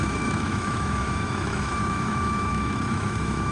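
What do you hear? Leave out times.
MD900 Explorer helicopter running, its twin turboshaft engines giving a steady high whine over the rushing noise of the rotor.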